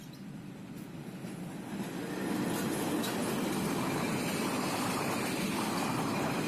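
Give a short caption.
A scooter's engine fades away.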